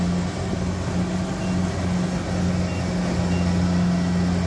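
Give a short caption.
Engine of a farm vehicle running hard and steady with an uneven pulsing note, as the vehicle struggles bogged down in mud.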